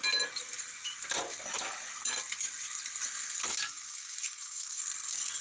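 Whole fish sausage sizzling in a little hot oil in a non-stick frying pan, with several short knocks of wooden chopsticks against the pan and sausage as it is turned. The sizzle builds a little toward the end.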